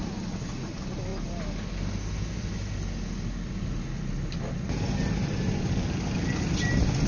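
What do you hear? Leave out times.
Hydraulic excavator's diesel engine running steadily.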